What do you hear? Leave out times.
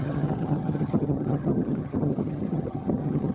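Diesel-electric locomotive hauling a passenger train out of the station under power, its engine drone growing heavier and steadier as the train gathers speed and comes past. Short horn sounds are heard.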